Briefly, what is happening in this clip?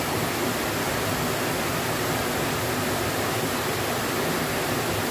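Steady rush of water pouring over a small river weir and running fast over a shallow rocky bed.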